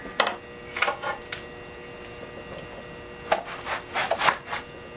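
Hands scraping and smoothing a disc of clay on a potter's wheel in short strokes: a few near the start, then a quicker run of them in the second half. A faint steady hum runs underneath.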